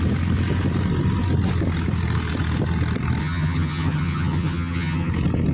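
Tractor diesel engine running steadily under load, with its rotary tiller churning through wet paddy mud.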